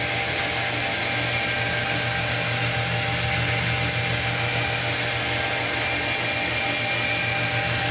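Electric handheld wet stone polisher running at steady speed, its diamond pad grinding against a wet stone wall. A steady motor whine with several held tones over a grinding hiss, unchanging throughout.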